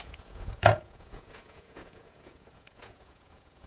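Two sharp clicks from a cigar lighter being handled, the second, about a second in, louder and with a dull knock to it.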